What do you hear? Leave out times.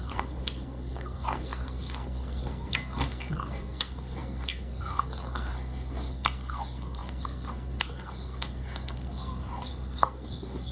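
A person chewing and biting food close to the microphone.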